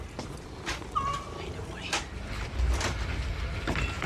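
Small-shop room ambience: a low background hum with faint voices and a few scattered clicks and knocks, and a brief high tone about a second in.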